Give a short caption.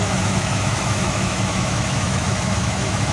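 A vehicle engine idling steadily, a low even drone over a constant hiss.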